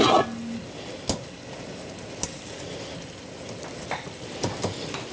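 A few faint, scattered taps and clicks of a spoon working in a stainless steel pot of browning meat, after a short loud burst of noise at the very start.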